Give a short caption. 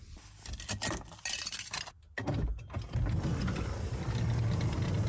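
Light clicks and rustling as bootlaces are tied.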